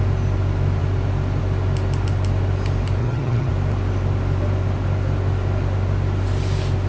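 Steady low hum with a fan-like hiss, broken by a quick run of light clicks about two to three seconds in and a brief rush of hiss near the end.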